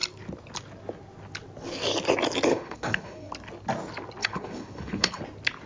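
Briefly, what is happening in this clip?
Close-miked mouth sounds of people eating chicken and watermelon with their hands.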